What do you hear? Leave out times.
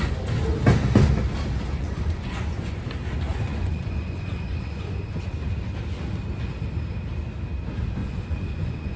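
Loaded coal hopper cars rolling past at close range: a steady rumble of steel wheels with sharp clicks and clanks as they cross rail joints.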